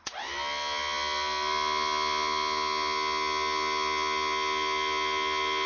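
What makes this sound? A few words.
power trim pump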